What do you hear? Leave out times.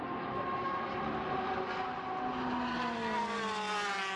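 Endurance race cars passing one after another at racing speed.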